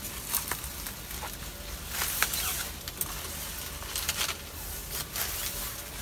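Footsteps and rustling in dry leaf litter and twigs, a few soft crunches and light clicks spread through, with a short patch of rustling about two seconds in.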